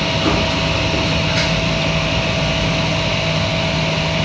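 Kingroon desktop FDM 3D printer at work printing a plastic gear: a steady whirring hum from its cooling fans and stepper motors, with a constant faint tone running through it.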